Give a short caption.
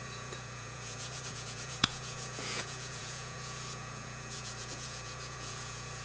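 Steady hum under light rubbing and wiping on a potter's wheel head.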